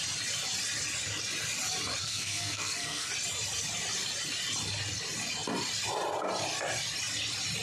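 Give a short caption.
Whole cumin seeds sizzling steadily in hot oil in a non-stick pan, tempering for a curry base.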